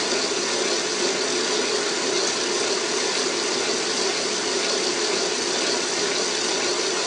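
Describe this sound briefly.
Metal lathe running steadily with a steady machine hum.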